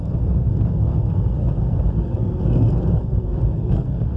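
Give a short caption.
A car driving on a dirt and gravel road: a steady low rumble of engine and tyres, with wind noise on the microphone.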